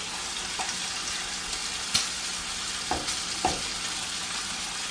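Bubble and squeak (mashed potato, cabbage and onion) sizzling steadily as it fries in oil in a non-stick frying pan, while a wooden spatula stirs it, scraping and knocking against the pan a few times.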